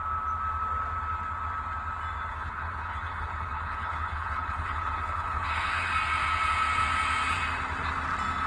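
Model train locomotive running on a layout: a steady motor whine over a low rumble, a little louder and hissier from about five and a half seconds in.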